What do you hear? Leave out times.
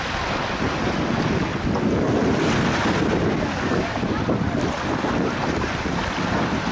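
Small surf washing onto a shallow beach, mixed with wind buffeting the microphone.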